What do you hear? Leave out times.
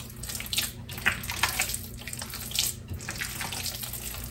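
Hands squishing and kneading a wet meatball mixture of ground meat, soaked breadcrumbs, milk and eggs in a bowl: irregular squelching over a steady low hum.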